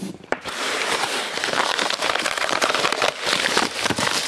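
A padded paper bubble mailer being torn open by hand: a continuous crackling rip of paper and plastic bubble lining, starting just under a second in.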